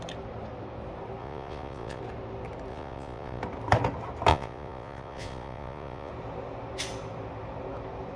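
A Glock pistol and its plastic case being handled: two sharp clacks about half a second apart near the middle and a lighter click later, over a steady background hum.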